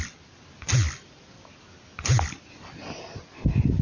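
Four soft thumps about a second apart: handling noise from fingers tapping the phone's touchscreen, picked up by the phone's own microphone.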